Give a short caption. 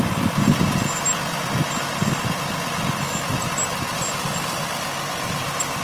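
Diesel farm tractor engine running steadily at low speed as it slowly pulls a mechanical transplanter.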